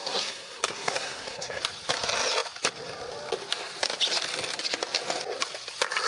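Skateboard wheels rolling over concrete, with several sharp clacks of the board striking the ground.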